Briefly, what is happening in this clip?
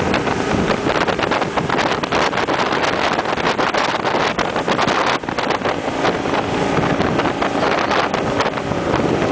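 Small motorboat running at speed: a steady engine drone under rushing water and spray from the hull, with wind buffeting the microphone.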